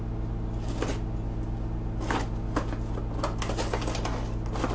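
Cardboard box being opened and handled by hand: a scatter of rustles, scrapes and light taps, growing busier in the second half, over a steady low hum.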